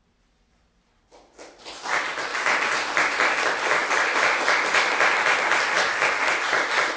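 Audience applause: a hush, then a few first claps about a second in, quickly swelling into full, steady clapping.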